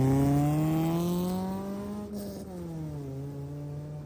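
Honda Civic's four-cylinder engine revving hard as the car pulls away and accelerates, its pitch climbing steadily for about two seconds, then dropping and holding a lower steady note.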